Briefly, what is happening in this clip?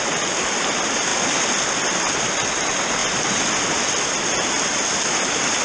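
River rapids rushing steadily, whitewater churning and breaking around the bow of a kayak held in the wave.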